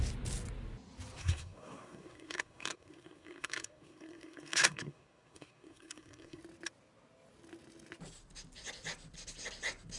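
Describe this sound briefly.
Workshop handling noise: scattered light clicks, scrapes and knocks.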